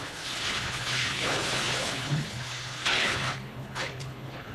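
Darby scraping along wet earth plaster on a straw-bale wall as it is pulled to level a low spot: one long stroke of about two and a half seconds, then a short sharper scrape near three seconds in.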